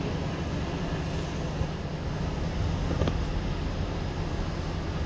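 Wind buffeting a phone's microphone outdoors: a steady, uneven low rumble, with a single small click about three seconds in.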